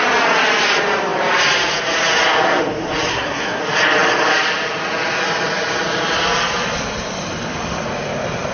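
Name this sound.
model jet engine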